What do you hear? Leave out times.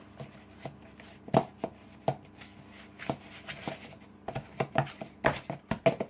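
Wooden spoon beating butter and sugar together in a plastic mixing bowl: irregular knocks and scrapes of the spoon against the bowl, over a steady hum from the preheating oven's fan.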